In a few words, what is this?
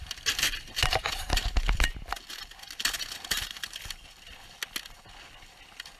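footsteps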